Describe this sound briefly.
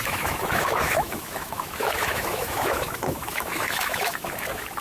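Water splashing and rushing against the plastic hull of a Hobie Outback kayak as it moves along under sail, in uneven surges, with wind buffeting the microphone.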